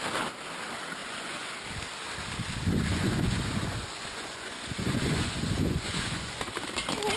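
Skis sliding and scraping over snow with wind buffeting the microphone of a moving camera, swelling twice into a heavier low rumble. A person exclaims near the end.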